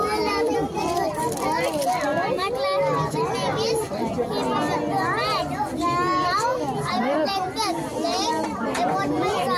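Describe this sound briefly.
Young children's voices chattering all around at once, a steady hubbub of overlapping kids' talk and calls.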